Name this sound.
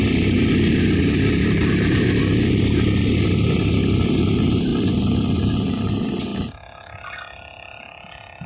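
boat engine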